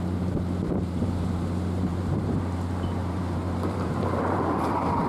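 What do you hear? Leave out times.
Wind gusting against the microphone in irregular buffets over a steady low hum.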